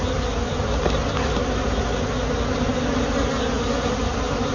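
Honeybees humming steadily in an open hive box. The colony is docile, not agitated.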